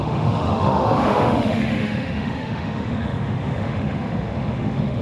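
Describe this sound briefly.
Highway traffic noise.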